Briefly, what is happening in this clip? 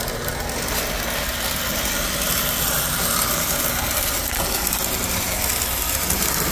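Märklin Z-scale model steam locomotive running on its track.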